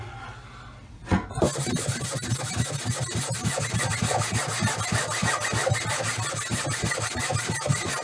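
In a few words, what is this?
hand sander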